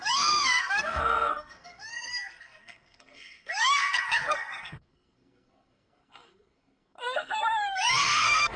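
High-pitched shrieks, one after another, each rising and falling in pitch, with some laughter mixed in. They break off for about two seconds past the middle, then start again briefly before a steadier outdoor noise takes over near the end.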